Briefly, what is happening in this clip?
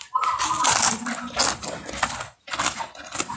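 Metal spoon scraping and clinking on a ceramic plate while scooping rice, in short irregular strokes.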